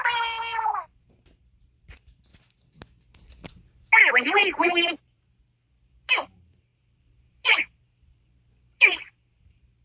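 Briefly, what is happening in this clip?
High-pitched, squeaky wordless voice sounds, like a character's voice.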